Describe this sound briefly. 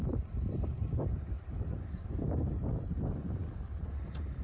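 Wind buffeting the microphone: a loud low rumble broken by irregular gusty thumps.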